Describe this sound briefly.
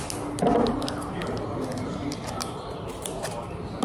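Foil trading-card pack crinkling and being torn open, with scissors cutting through the wrapper. It is a run of small crackly rustles and clicks, with a few louder tears.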